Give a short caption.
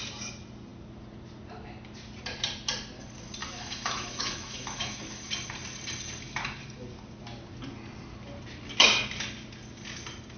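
Small metallic clicks and rattles of hands working on a mountain bike in a repair stand.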